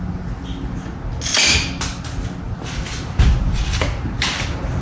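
A sharp clack about one and a half seconds in, followed by a run of lighter clicks and knocks. A low rumble joins a little past the halfway point.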